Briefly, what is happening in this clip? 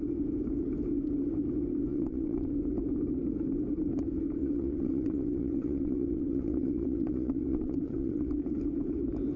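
Steady rush of wind and rolling noise picked up by a camera riding on a moving bicycle, a loud unchanging hum with a low rumble under it.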